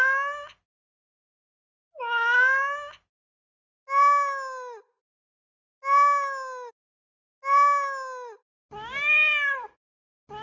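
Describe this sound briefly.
Recorded domestic cat meows played back one after another from a cat-sounds app.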